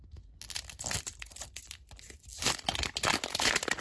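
Thin plastic shrink-wrap crinkling and crackling as it is peeled and pulled off a plastic toy capsule ball. It starts about half a second in and is loudest near the end.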